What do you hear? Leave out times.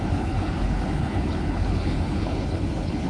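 Steady low outdoor rumble, with a few faint short high ticks scattered through it.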